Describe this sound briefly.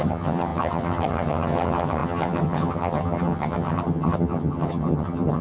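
Hooves of a group of horses clip-clopping on a paved road, many hoofbeats overlapping in an irregular clatter.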